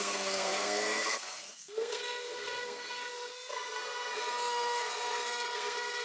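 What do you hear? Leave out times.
Electric random orbital sander running on a pine board, its dust port hosed to a shop vacuum.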